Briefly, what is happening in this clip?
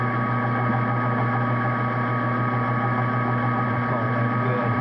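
Metal lathe running at a steady speed, a low hum with a high steady whine from its motor and gearing, while the cutting tool takes a light chamfer cut on the inside edge of a rifle barrel's muzzle.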